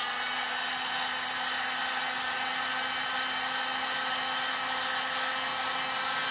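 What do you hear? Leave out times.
Electric hot-air heat gun switched on: its fan motor spins up briefly.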